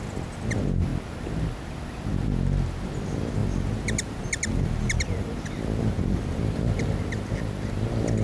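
Hummingbirds' wings humming as they buzz in and out around a feeder, the hum swelling and fading, with a quick series of sharp high chip calls about four to five seconds in and a few more chips near the end.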